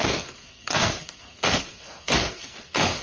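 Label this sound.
blade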